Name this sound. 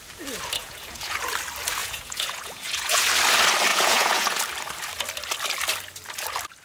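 water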